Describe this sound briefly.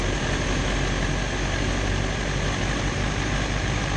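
Kawasaki Ninja ZX-10R's inline-four engine running at low revs as the bike rolls slowly, heard close from the bike.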